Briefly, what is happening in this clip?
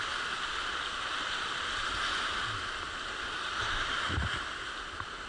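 Whitewater rapids rushing steadily around a kayak running down a fast Alpine river. Dull thumps of water and paddle against the kayak's hull come at irregular intervals.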